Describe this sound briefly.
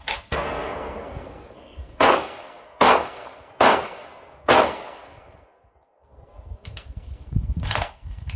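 Sig Sauer P226 pistol fired in two strings of four shots from the holster.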